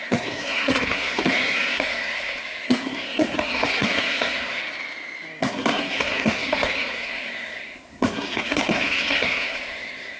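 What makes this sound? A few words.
fireworks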